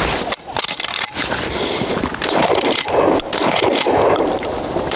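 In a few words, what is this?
shotgun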